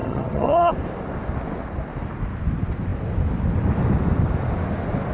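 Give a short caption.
Surf breaking and washing over a rocky shore, with wind buffeting the microphone throughout.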